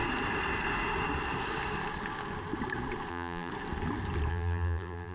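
Underwater sound picked up by the camera: a muffled, even rushing of water with faint scattered clicks, fading down near the end.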